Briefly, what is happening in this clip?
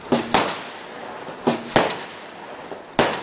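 Electric Storm 12-shot consumer firework cake firing.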